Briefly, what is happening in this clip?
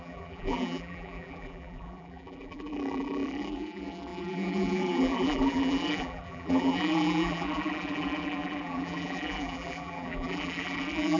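Honda CR85 two-stroke motocross bike engine revving hard through the gears: its pitch climbs in repeated rising sweeps and drops off each time the throttle is shut or a gear is changed, with wind noise underneath.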